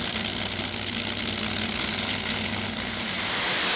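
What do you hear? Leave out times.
Two nitro Funny Car drag racers running at the starting line, heard through a camcorder microphone.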